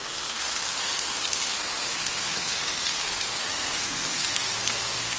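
Rain pouring steadily onto a wet paved yard and puddles, with individual drops ticking close by.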